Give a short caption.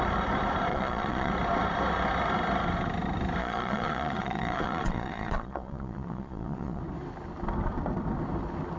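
Wind and road rumble picked up by a bicycle-mounted camera while riding, with city traffic noise behind.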